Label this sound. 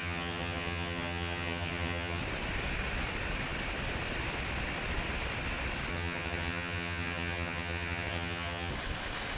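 hammer drill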